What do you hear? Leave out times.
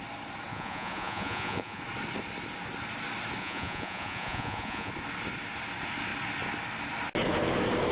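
Claas Lexion combine harvester running loud and steady while harvesting oilseed rape.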